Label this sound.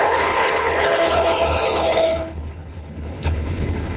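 freight train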